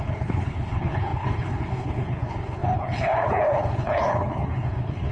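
A dog barks twice, short and sharp, about two and a half and three and a half seconds in, during rough play. A steady low rumble runs underneath.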